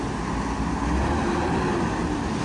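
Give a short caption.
Shacman dump truck's diesel engine running under load to power the tipper while its raised bed sheds gravel, a dense rushing noise over a wavering engine tone.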